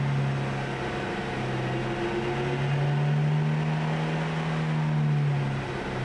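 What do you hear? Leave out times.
Whine from a defective differential drive pinion bearing under acceleration.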